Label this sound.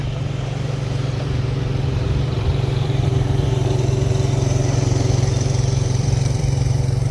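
ATV engine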